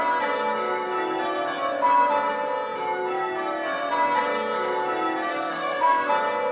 Soundscapes > Urban
A morning recording of the bells being rung at Lichfield Cathedral.
bells, cathedral, church, church-bells, outdoors, ringing